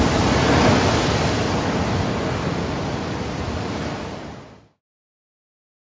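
Steady rushing noise of a rough sea and wind, fading out about four seconds in to complete silence.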